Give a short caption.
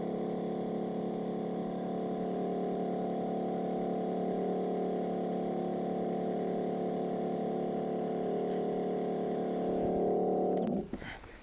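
Aircrete foam generator running on compressed air at about 40 psi, foam pouring from its wand into a bucket.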